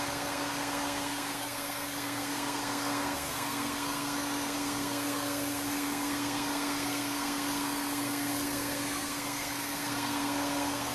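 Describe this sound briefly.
Vacuum cleaner running steadily: a constant rush of air over a steady motor hum, holding one speed throughout.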